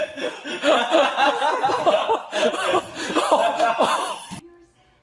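People laughing hard, cut off abruptly about four and a half seconds in.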